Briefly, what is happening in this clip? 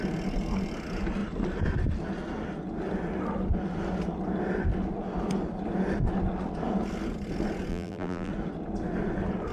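2020 Specialized Fuse 27.5+ mountain bike riding a dirt trail: continuous rolling and rushing noise with a steady low hum, broken by many sharp knocks and rattles as the bike hits bumps.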